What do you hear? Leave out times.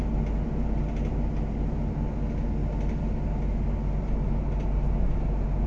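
Interior of a moving city bus: the low hum of the drivetrain and road noise, with occasional short clicks.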